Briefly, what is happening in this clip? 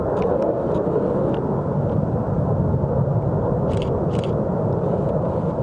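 Distant jet engine noise from a formation of Saab JAS 39 Gripen fighters (each with a single Volvo RM12 turbofan): a steady low rumble.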